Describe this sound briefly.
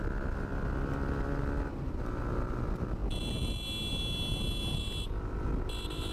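Yamaha MT-15's single-cylinder engine, its exhaust fitted with a dB killer, revving up and dropping back through gear changes while riding, with wind on the microphone.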